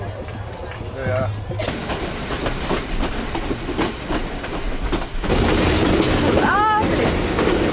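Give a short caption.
Passenger train running along the track, heard through an open carriage doorway, with a steady rumble and its wheels clicking over the rail joints.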